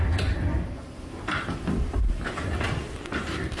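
Low steady room hum with a few soft knocks and bumps, the loudest a low thump a little past the middle.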